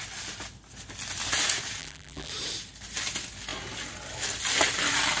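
Plastic stretch wrap being pulled and peeled off a pallet of cardboard boxes, crinkling and crackling in uneven surges.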